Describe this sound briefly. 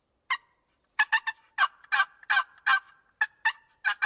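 Turkey yelping.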